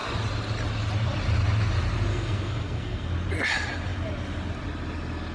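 Engine of a compact sidewalk snow-clearing tractor running as it creeps along the sidewalk. It is a steady low hum that grows a little louder for a second or so early on. A brief higher sound comes just before the midpoint.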